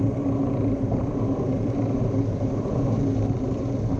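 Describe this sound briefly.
Steady rumble of a bicycle rolling along a paved street, heard from a handlebar-mounted action camera: tyre and wind noise with a constant low hum underneath.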